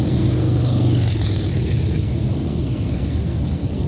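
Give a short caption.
Several motorcycle engines running loudly and steadily as bikes ride past.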